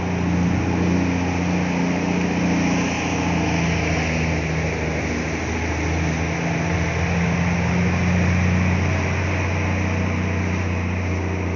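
A steady engine hum with a constant hiss over it, its low pitch wavering only slightly.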